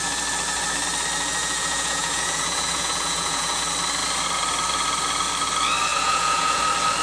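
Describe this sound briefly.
Restored 1934 Sunbeam Mixmaster Model 1 stand mixer's brushed motor running, its hum stepping up in pitch several times as the speed control is turned up through its speeds. It runs quietly, even on low.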